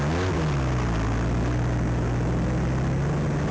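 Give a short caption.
Off-road racing buggy's engine idling steadily, heard from on board the stationary car.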